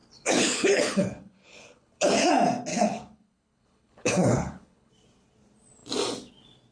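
A person coughing in a run of about five bouts, half coughing and half choking on saliva that went down the wrong way; the loudest bout comes about two seconds in, and the later ones are shorter and fainter.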